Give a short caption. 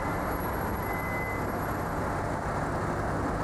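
Engine of a truck-mounted aerial lift running steadily while its hydraulic boom is raised.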